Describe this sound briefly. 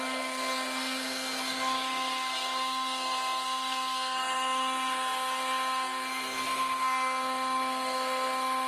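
CNC router spindle milling an aluminium block with an end mill: a steady whine of several fixed tones over the constant hiss and rasp of the cut.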